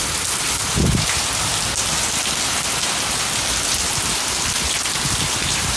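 Thunderstorm rain falling steadily. A brief low thump about half a second in is the loudest moment.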